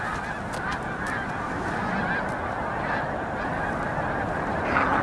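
A large flock of geese honking continuously, many calls overlapping into a dense chorus that swells briefly near the end.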